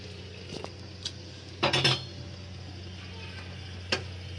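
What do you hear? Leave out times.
A steel pot clinking and knocking as hot water is poured from it into a clay handi.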